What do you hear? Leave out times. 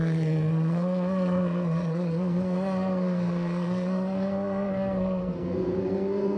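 Porsche GT3 Cup race car's flat-six engine revving up and down.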